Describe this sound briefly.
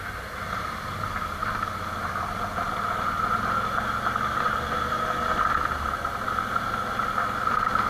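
Adventure motorcycle running steadily along a rough gravel track through a rock tunnel.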